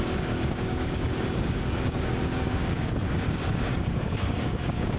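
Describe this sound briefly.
Motorcycle riding at highway speed: loud wind rush over the microphone with the engine's steady hum beneath.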